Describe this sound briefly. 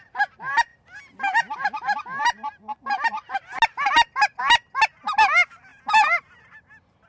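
Geese honking, many short calls overlapping.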